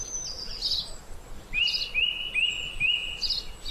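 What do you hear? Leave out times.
Several birds chirping and singing, calls overlapping in a steady chorus.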